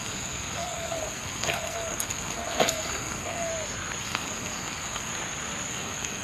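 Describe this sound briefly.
Jungle ambience.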